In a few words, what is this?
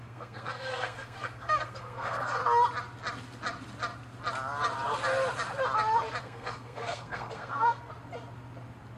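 goose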